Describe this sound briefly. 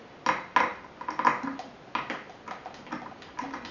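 Irregular small clicks and clinks from hands working parts inside an opened Bang & Olufsen BeoLab 3 loudspeaker.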